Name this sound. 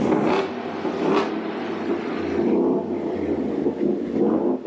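truck exhaust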